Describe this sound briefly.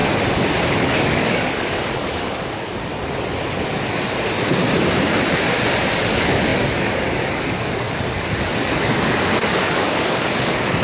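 Small waves breaking and washing over a rocky shore, with wind buffeting the microphone.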